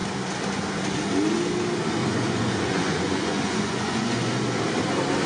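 Engines of off-road vehicles running steadily around a muddy water crossing, mixed with outdoor noise.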